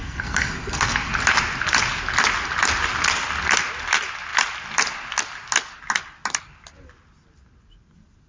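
Arena crowd at a tennis match clapping in unison, a steady beat of about two claps a second over a murmur of spectators, fading and stopping about six and a half seconds in as the server gets ready to serve.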